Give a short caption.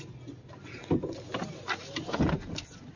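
Knocks and clunks of a car's rear seat being handled and folded down, with small metallic rattles among them.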